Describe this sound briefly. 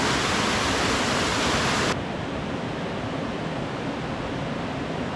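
Small waterfall's water rushing steadily over rocks, a loud even hiss.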